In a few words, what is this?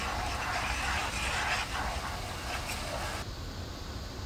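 frying pan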